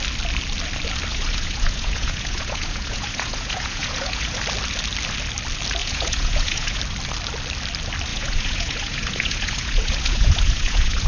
Back Ln, Malton, UK - fountainette ...
Scampston walled garden ... fountainette ... lavalier mics clipped to sandwich box ... plume of water blown by wind ...